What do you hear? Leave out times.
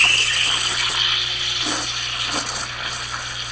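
Izzo Alex PID espresso machine brewing a shot.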